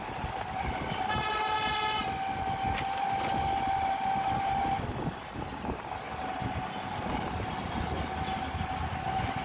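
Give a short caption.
Road noise of a vehicle driving through city traffic, with a steady whine that dips slightly in pitch as it slows.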